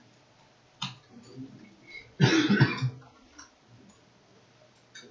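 A short cough, one loud burst of under a second about halfway through, with a couple of faint clicks before and after it.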